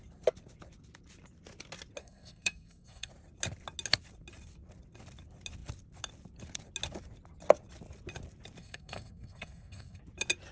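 Flour-coated chicken pieces being tossed and mixed in a bowl: irregular clinks and knocks against the bowl, a few sharper ones standing out.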